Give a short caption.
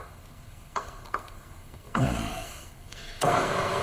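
Light metallic clicks as a tap is worked by hand in the drill chuck of a milling machine.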